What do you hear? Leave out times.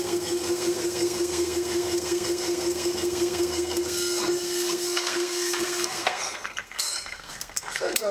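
Honing of a VW Beetle cylinder liner: the abrasive stones of the hone scrape inside the clamped liner over the steady hum of the honing machine's drive, with a fast pulsing rhythm.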